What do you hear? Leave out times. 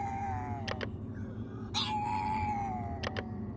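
A pug howling in the back seat of a moving car.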